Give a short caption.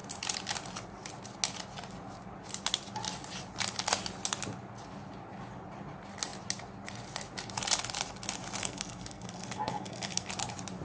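Foil wrapper of a Pokémon trading card booster pack crinkling and crackling irregularly as it is cut open and the cards are pulled out, over a steady low hum.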